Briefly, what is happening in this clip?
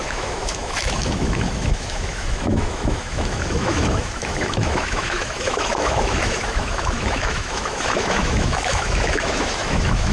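Kayak paddling on a river: a double-bladed paddle dipping and splashing irregularly, with moving water around the boat.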